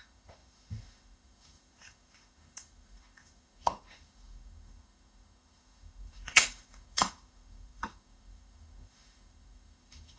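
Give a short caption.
Small handling sounds of makeup packaging over a glass dish.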